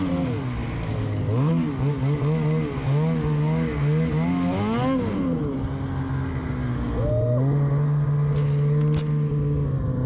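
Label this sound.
snowmobile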